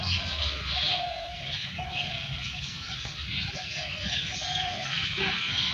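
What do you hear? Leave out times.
Many small birds chirping and twittering continuously in an overlapping chorus, with a low rumble underneath.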